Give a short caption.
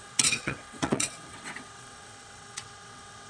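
Wood lathe running while a hand-held turning tool cuts into a spinning oak mortar blank.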